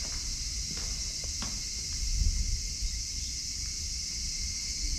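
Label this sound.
footsteps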